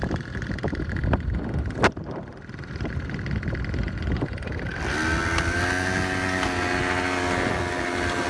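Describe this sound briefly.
Quad bike (ATV) engines running, with wind buffeting the microphone for much of the time and a couple of sharp knocks.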